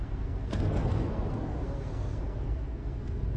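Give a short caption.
Steady low outdoor rumble.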